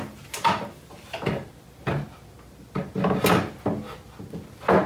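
Jessem Mast-R-Lift II router lift, with its router motor, being set down into a router table's insert opening: a string of light knocks and scrapes as the plate meets the table, with a sharper clunk near the end.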